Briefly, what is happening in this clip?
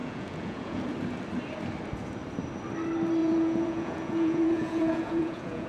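Intercity passenger coaches rolling past slowly as an arriving train runs into the platform, a steady rumble of wheels on rail.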